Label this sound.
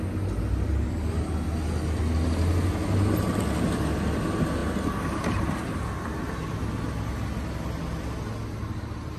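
motor grader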